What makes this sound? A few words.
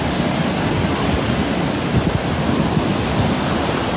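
ocean surf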